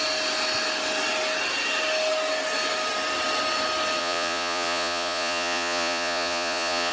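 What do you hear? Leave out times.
Vax carpet cleaner running with its hose hand tool on stair carpet: a steady motor-and-suction whine with one strong pitched hum.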